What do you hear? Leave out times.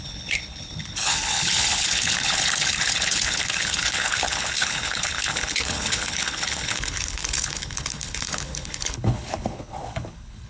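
Food sizzling as it fries in a pan.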